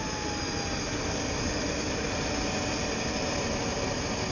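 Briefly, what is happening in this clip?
Small factory-built model-aircraft turbojet of about 8 kg thrust starting up.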